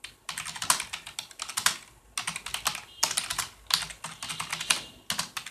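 Typing on a computer keyboard: a quick, uneven run of keystrokes that starts after a brief pause, under half a second in.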